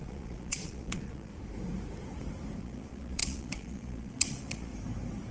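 Plastic push buttons on a handheld vein finder clicking three times, each a sharp click followed by a softer one about a third of a second later, as a button is pressed and let go, over a steady low background hum.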